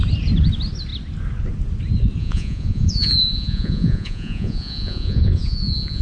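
Birds calling over a constant low rumble: a few clear whistled notes that slide downward in pitch, the strongest about three seconds in and two more near the end, with scattered short chirps.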